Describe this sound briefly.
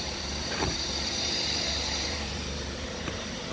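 A steady low mechanical hum that does not change for the whole time, with a few faint knocks.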